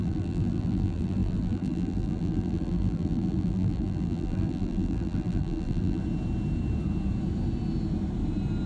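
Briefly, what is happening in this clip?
Boeing 767-300's General Electric CF6-80 turbofan engines heard from inside the cabin on final approach: a loud, steady rumble with a high engine whine that steps up and down several times as thrust is adjusted.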